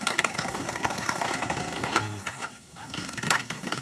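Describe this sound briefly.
Hexbug Nano v2's vibration motor buzzing as the little bug skitters and rattles along the plastic track.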